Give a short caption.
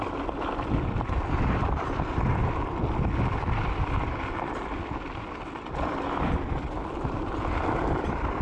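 Varla Eagle One electric scooter riding along a gravel trail on knobby off-road tires: steady tire and chassis noise over loose gravel with a fluctuating low rumble of wind on the microphone.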